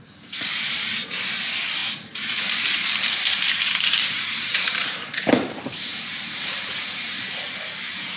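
Aerosol spray paint can hissing in several sprays as lines go onto a tiled wall. The first spray begins about half a second in. A louder, uneven spray follows after a short break, then a knock, then a steadier, quieter hiss.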